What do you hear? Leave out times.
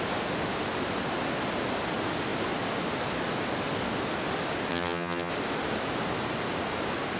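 River whitewater churning through a narrow rock gorge: a steady, unbroken rush of water.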